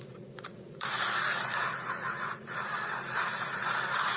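Small electric motor and gears of a battery-powered toy train whirring, switched on suddenly about a second in and getting louder near the end. The toy runs off a Nokia phone battery fitted in place of its two AA cells.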